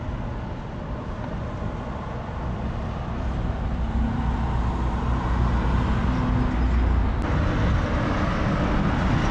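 Electric orbital sander with a dust-extraction hose running against a fibreglass boat hull: a steady motor hum with a rough sanding hiss. It is sanding down the cured epoxy filler in the hull's gouges.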